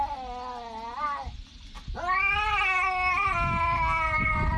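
Tabby cat yowling in two long drawn-out calls. The first slides down in pitch and breaks off about one and a half seconds in. A second long call starts about half a second later.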